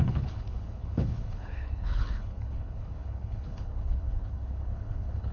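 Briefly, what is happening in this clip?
Steady low wind rumble in an open fishing boat.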